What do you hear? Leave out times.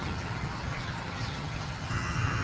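Small birds chirping and tweeting over a low, steady rumble of distant traffic.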